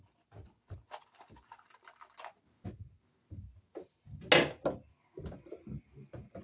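Light, irregular knocks and taps of a hammer and hand tools worked against a steel breaker panel, with one sharper knock about four and a half seconds in followed by a quick run of small taps.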